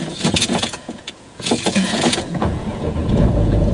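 Car keys jangling and clicking in the ignition, then the car's engine starting about three seconds in and settling into a steady low idle.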